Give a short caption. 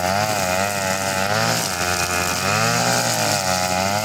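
Wheeled brush cutter's small petrol engine running at cutting speed, its pitch rising and falling again and again as the cutting head works through thick grass.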